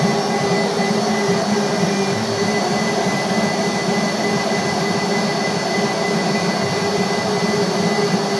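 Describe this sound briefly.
CNC router running a job: a vacuum cleaner used as the dust extractor drones steadily with a thin high whine, while the axis stepper motors hum underneath, their pitch shifting as the machine moves.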